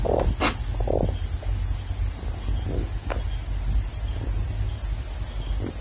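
Crickets chirping in a steady, high, pulsing chorus over a low steady rumble, with a sharp click about half a second in.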